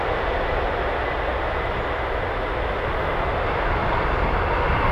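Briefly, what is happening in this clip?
Boeing 747-400 freighter's four jet engines at takeoff thrust, heard from behind as it starts its takeoff roll.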